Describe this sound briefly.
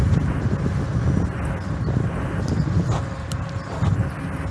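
Wind buffeting the microphone of a camera on a moving bicycle, a steady uneven rumble, with bicycle tyre noise on asphalt and a few faint clicks and rattles.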